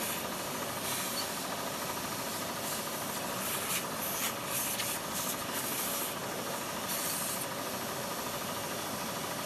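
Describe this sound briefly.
Milling machine running with its cutter working a cast-iron lathe cross slide.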